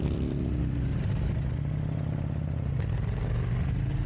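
Harley-Davidson Road Glide's V-twin engine running as the motorcycle rolls off at low speed; its note falls about a second in, then runs steady.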